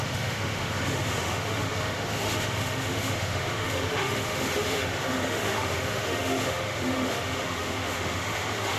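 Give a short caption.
Loaded iron-ore gondola wagons of a freight train rolling past close by: steel wheels running over the rails with a steady low rumble and an occasional clack at rail joints.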